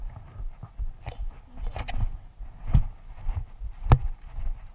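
Footsteps walking briskly on a dirt trail covered in dry leaves, about one thud a second, with leaves rustling between steps.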